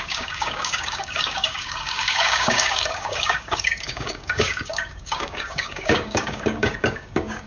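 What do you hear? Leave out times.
Chicken broth poured from a carton into an empty stainless steel stock pot: a steady splashing pour.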